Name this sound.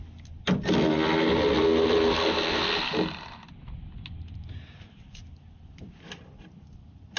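cordless ratchet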